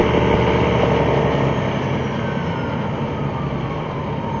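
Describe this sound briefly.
An MCI D4000 coach's Detroit Diesel Series 60 engine, heard from on board, pulling under load.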